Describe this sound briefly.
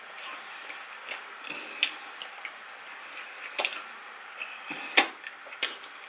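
Close-up eating sounds of sweet and sour chicken wings eaten by hand: scattered wet mouth smacks, sucking and small clicks as meat is gnawed off the bones.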